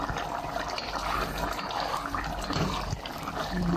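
Sardine broth with spaghetti noodles boiling in a pot, a steady bubbling and crackling, with a wooden spatula moving through the noodles.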